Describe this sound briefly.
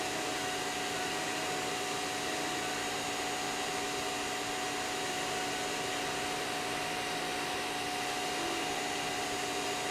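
CR-8 printer converted to a laser engraver, running a 2.5 W laser module as it burns into wood: a steady hum of the module's cooling fan and the stepper motors moving the head, with several constant tones.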